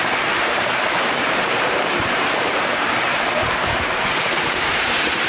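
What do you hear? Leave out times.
HO-scale model container train behind an EH500 locomotive model rolling along the track: a steady rushing rumble of metal wheels on the rails.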